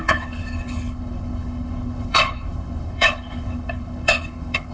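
Sharp, irregular clinks of a metal sauté pan and utensil against a china serving plate, about six in all, while sauce is poured out of the pan. A faint steady hum runs underneath.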